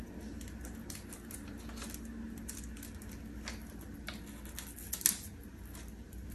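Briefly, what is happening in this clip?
Fingers and nails picking at and peeling plastic shrink-wrap off a CD jewel case: irregular small clicks and crinkles of film and hard plastic.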